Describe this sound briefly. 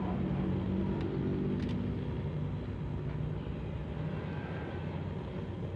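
A motor vehicle engine running, its low hum shifting up and down in pitch over a steady background noise.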